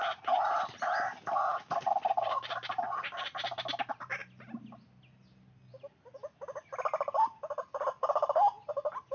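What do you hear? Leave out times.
White-breasted waterhen calling.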